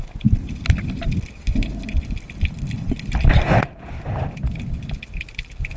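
Underwater sound from a swimming diver's camera: water sloshing and knocking against the housing in irregular low thumps, with a steady fine crackle. One louder thump comes about three seconds in.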